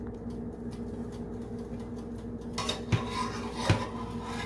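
Metal spatula scraping across a nonstick frying pan as it slides under a grilled sandwich to lift it out, starting a little over two and a half seconds in, with two sharp clicks of the spatula against the pan, over a low steady hum.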